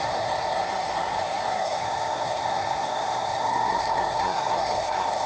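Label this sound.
air compressor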